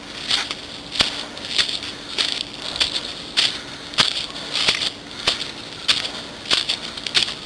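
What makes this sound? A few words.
footsteps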